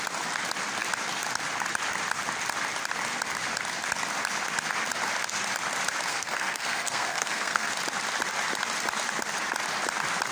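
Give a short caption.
Audience applause: dense, steady clapping.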